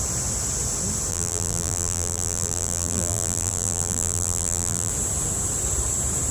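Steady high drone of a summer cicada chorus, over the even rush of a small waterfall splashing into a pool.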